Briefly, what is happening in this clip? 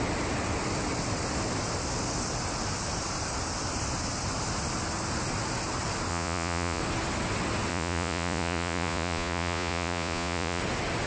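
Heavy wind roar on a camera mounted outside a car at highway speed, with a faint engine note climbing slowly underneath as the cars accelerate.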